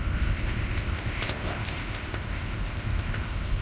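Steady wind and road noise with a low engine rumble, picked up by a camera mounted on the outside of a Chevrolet Silverado 3500 Duramax diesel pickup as it tows a travel trailer slowly along a paved drive.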